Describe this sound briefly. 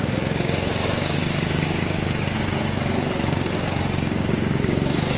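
Go-kart's small engine idling steadily, with a few sharp clicks.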